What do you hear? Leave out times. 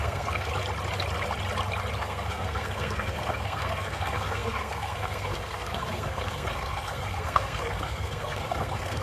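Small shallow creek trickling over a low ledge: a steady babble of running water with many tiny splashes.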